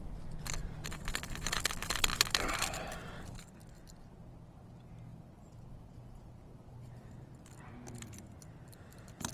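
Metal treble hooks and a crankbait's hardware clinking and rattling as a hook is worked free of a caught flathead catfish. A dense jingling run of about three seconds is followed by occasional light clicks.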